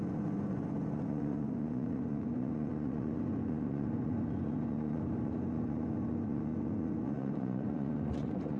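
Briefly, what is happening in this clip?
Interior sound of a 2010 MCI D4500CL coach at highway speed: its Cummins ISM straight-six diesel running steadily over tyre and road noise.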